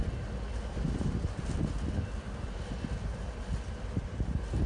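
Wind buffeting the microphone in uneven gusts over the low rumble of a freight train's cars rolling away on the rails.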